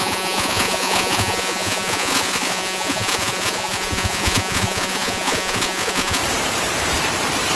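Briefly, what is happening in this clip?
Hail and heavy rain falling on corrugated metal roof sheets: a steady, dense downpour noise with scattered sharper ticks.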